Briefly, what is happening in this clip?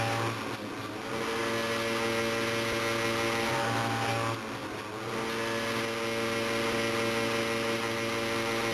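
Electric bench-mounted chainsaw-chain grinder running steadily, its wheel grinding the chain's teeth.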